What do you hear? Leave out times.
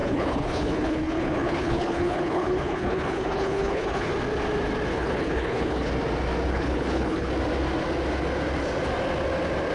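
Metro train heard from inside the carriage: a loud, steady rumble of wheels on the track.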